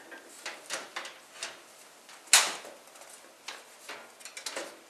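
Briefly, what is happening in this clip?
Irregular clicks, knocks and scrapes of a PC power supply unit being handled and fitted into a computer case, with a few sharper knocks among many lighter ones.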